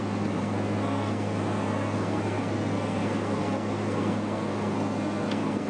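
Aircraft engine running steadily, heard from inside the cabin: an unbroken drone with a low hum.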